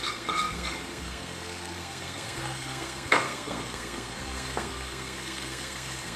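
Semolina being added to a pan of boiling, sizzling water and stirred in with a wooden spoon: a steady bubbling sizzle with spoon scraping, a few light clinks about half a second in, and one sharp knock against the pan about three seconds in.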